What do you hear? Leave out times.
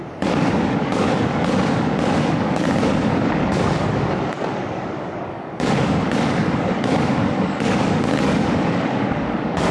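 Daytime aerial fireworks: a dense barrage of bangs from shells bursting overhead, going almost without pause.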